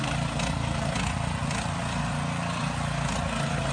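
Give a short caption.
Small petrol engines of Christmas tree cutting saws running steadily at speed while trees are cut.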